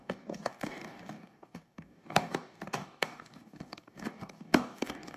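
Thin plastic water bottle being handled, crackling and giving off irregular sharp taps and clicks, a few louder ones near the middle and end.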